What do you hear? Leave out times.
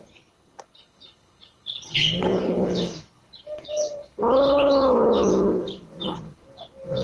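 Cats caterwauling while mating.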